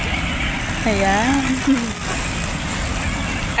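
A steady low rumble and hiss of outdoor background noise. A voice sounds briefly about a second in, and a short knock and speech come at the very end.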